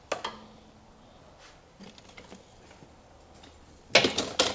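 Hand tools clicking and clattering on metal: one sharp click about a third of a second in, a few faint ticks, then a short burst of clinks and rattles near the end.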